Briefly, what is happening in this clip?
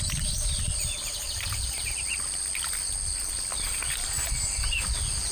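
Countryside ambience: a steady high-pitched insect drone throughout.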